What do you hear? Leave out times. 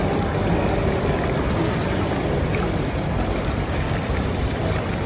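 Decorative fountain water splashing and trickling steadily.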